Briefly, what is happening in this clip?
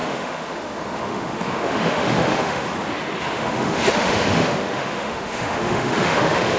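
Small waves breaking and washing up over a pebble beach.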